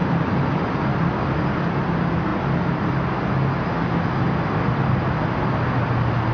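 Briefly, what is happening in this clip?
Steady hiss and rumble of an empty football stadium's ambient noise, with no voices, during a minute of silence.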